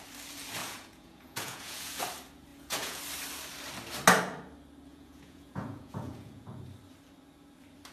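Household objects being shifted and handled: rounds of scraping and rustling, a sharp knock about four seconds in, then two duller thumps a couple of seconds later.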